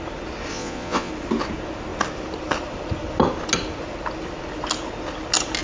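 A person chewing food with the mouth closed: about ten faint, separate wet mouth clicks spread through, the loudest about three seconds in, over a faint steady hum.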